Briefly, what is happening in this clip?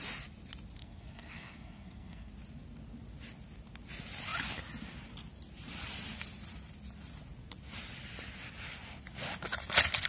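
Hands handling firecrackers as they are bundled together.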